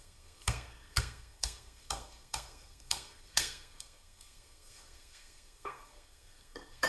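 Wire whisk knocking against the side of a mixing bowl, a sharp clack about twice a second, while stirring a thick, heavy cake batter. The knocks thin out to a few fainter ones in the second half.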